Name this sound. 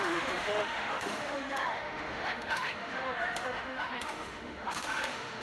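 badminton racket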